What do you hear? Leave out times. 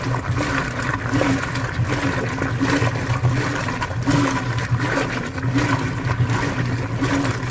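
Brastemp Vantage 8.5 kg top-load washing machine running mid-cycle.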